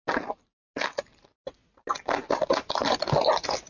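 Foil trading-card pack wrapper crinkling as it is peeled open by hand: two short crackles, then a longer stretch of crinkling in the second half.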